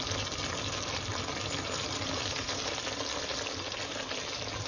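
Thick tomato sauce bubbling and popping in a stainless steel pot, a steady crackle of many small pops; it is still bubbling just after the flame under it has been switched off.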